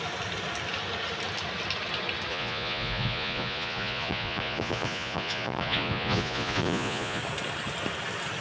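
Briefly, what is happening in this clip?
Steady hiss of heavy rain and running storm water.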